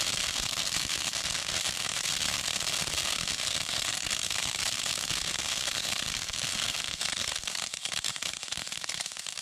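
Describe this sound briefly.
Sky Bacon 'Blooming Glory' firework fountain spraying: a loud, steady hiss packed with rapid crackling pops.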